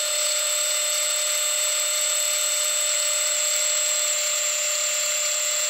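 Bernina 1008 sewing machine running at a steady speed, its motor whining as it stitches a decorative stitch through denim; the sound eases off slightly right at the end.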